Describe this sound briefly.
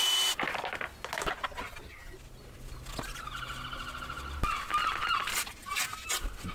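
Metal parts of a motorcycle front wheel, spacers and axle clinking and knocking as they are fitted, with two stretches of wavering squeak.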